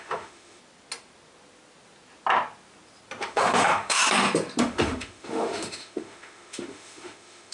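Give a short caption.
Clicks and clatter of small metal parts.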